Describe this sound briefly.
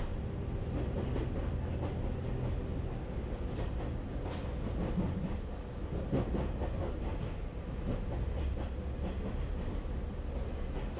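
A diesel railcar pulls into the platform with a low engine rumble, and a high squeal.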